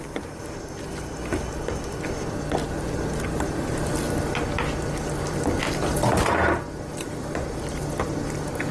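A metal fork stirring cooked instant noodles in a plastic Sistema microwave noodle bowl, with scattered light clicks and scrapes of the fork against the bowl. A brief louder noise comes about six seconds in.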